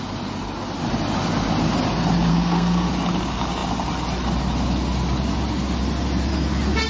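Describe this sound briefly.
Heavy-haul truck's diesel engine rumbling low and steady as it pulls a lowboy trailer loaded with a bulldozer away.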